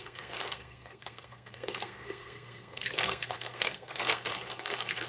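Crinkly plastic snack bag of Chester's Fries being handled and rustled as a hand reaches in for fries. The crackling comes in irregular bursts and is busiest in the second half.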